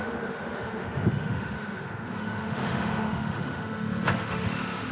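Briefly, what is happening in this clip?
Steady hum of an engine running close by, with highway traffic.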